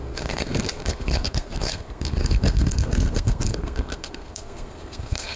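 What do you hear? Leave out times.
Fingernails scratching and tapping quickly on a small, hard, black handheld object held right up to the microphone. The strokes come in fast runs broken by a few short pauses.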